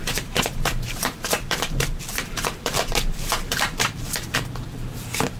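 A tarot deck being shuffled by hand: a rapid, irregular run of crisp card clicks, several a second.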